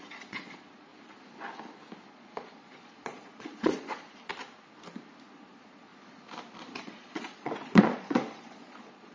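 A cardboard box handled and opened by hand: irregular scrapes, taps and rustles of cardboard, with a few sharper knocks around the middle and near the end.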